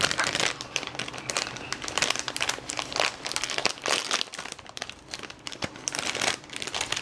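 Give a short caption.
Chips being chewed close to the microphone.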